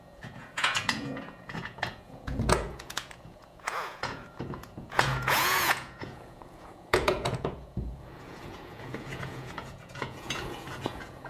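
A cordless drill-driver runs briefly about four and a half seconds in, its motor whine wavering in pitch as it drives a screw into the aluminium extrusion frame. Around it are sharp clicks and knocks of metal parts and screws being handled.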